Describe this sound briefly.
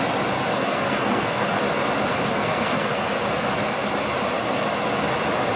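Bizon Rekord Z058 combine harvester running at work, cutting and threshing oats: a steady mechanical din of its diesel engine and threshing drum.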